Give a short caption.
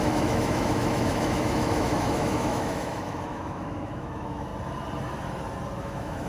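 2004 Chevrolet Trailblazer engine idling steadily.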